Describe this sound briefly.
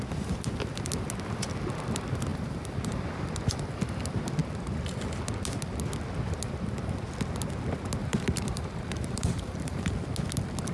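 A freshly lit wood campfire crackling, with sharp pops coming at irregular moments.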